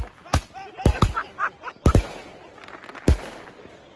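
500-gram repeater firework cake firing, its shells going off as about six sharp booms, unevenly spaced, each with a short echo.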